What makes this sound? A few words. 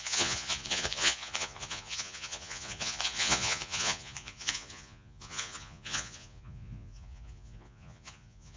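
foil packet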